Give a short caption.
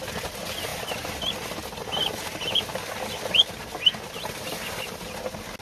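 A crowded pen of ducklings peeping.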